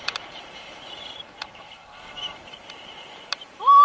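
Steady wind noise on the microphone of a tandem paraglider in flight, with a few sharp clicks. Near the end the passenger gives a short, loud yell that holds a high pitch and then falls.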